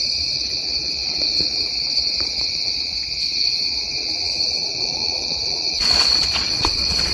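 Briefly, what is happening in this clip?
Steady chorus of night insects with two constant high trilling bands.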